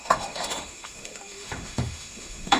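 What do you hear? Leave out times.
Metal snake tongs clacking and scraping against brick and roof sheeting as they grip a cobra.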